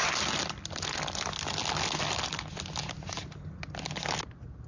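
Fabric of a heated vest rustling and crinkling as it is handled, with many small clicks, dying down about four and a half seconds in.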